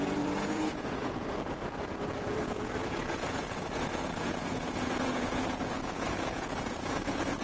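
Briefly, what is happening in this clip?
Air-cooled 3.3-litre turbocharged flat-six of a 1979 Porsche 930 Turbo, heard from inside the cabin on track, its pitch falling as the car slows and rising again under acceleration, several times over.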